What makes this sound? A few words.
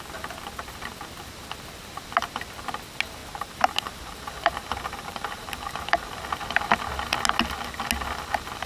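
raindrops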